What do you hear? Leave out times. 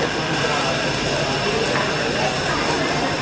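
Steady hubbub of many indistinct voices from the stadium crowd, with no single clear speaker, over a faint steady high tone.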